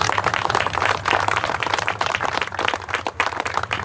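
A small group of people applauding: many separate hand claps, dense and uneven.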